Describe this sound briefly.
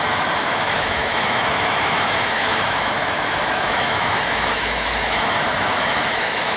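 Handheld hair dryer running steadily, a loud even rush of air with a thin whine over it, blown across a wet watercolour painting to dry the paint.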